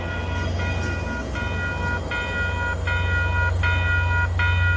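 Diesel locomotive at the rear of a push-pull commuter train passing close by with a steady low rumble. Over it, a grade-crossing warning bell rings over and over, about one ring every three-quarters of a second.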